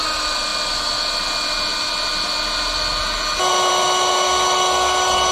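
Small rechargeable electric air pump running steadily, inflating an inflatable kayak's air chamber through its valve. Its whine drops slightly in pitch just after the start, then changes to a different steady pitch about three and a half seconds in.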